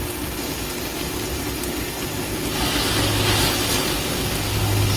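Curry sauce sizzling in a large aluminium pot as whole hassa (armored catfish) are laid and pressed into it; the sizzle swells about three seconds in. A low steady hum comes in at the same time.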